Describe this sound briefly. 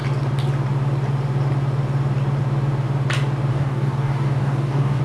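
Soft eating and drinking sounds, a few faint clicks and sips from a drink can, over a steady low hum.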